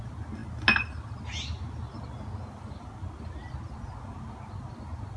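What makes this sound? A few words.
bird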